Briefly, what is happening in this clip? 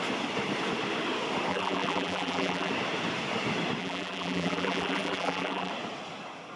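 Thai diesel-hauled passenger train passing through a station without stopping. Its wheels and carriages rush past on the rails.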